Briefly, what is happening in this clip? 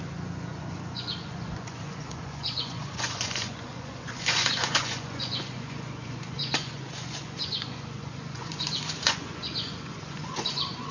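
Outdoor ambience.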